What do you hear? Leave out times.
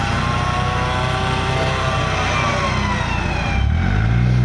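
Land Rover Defender engine idling steadily.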